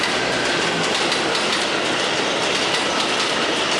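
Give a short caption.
R160A subway train on an elevated steel structure, approaching and pulling into the station.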